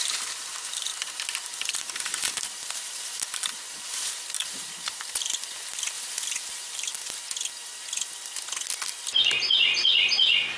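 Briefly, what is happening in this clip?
Steel hand tools and fixture parts clinking and knocking on a milling machine's cast-iron table as a fixture is unbolted and taken apart, in scattered sharp metallic clinks.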